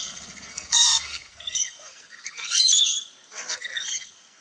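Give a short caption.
A flock of parrots, rainbow lorikeets and crimson rosellas, squawking at a feeder.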